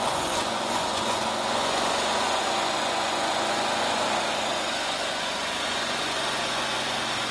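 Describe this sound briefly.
Onan engine of a 1972 Cushman pickup, its carburetor freshly rebuilt, running steadily at the speed where its governor fights the throttle.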